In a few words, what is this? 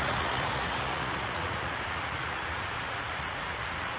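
jet engine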